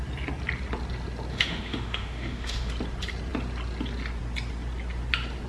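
A person chewing a mouthful of chicken noodle soup with soft noodles, faint mouth noises with a scattering of small clicks.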